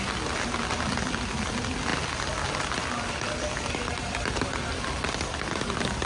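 Steady rain falling, a continuous hiss, with many sharp drops tapping close by that come thickest in the second half.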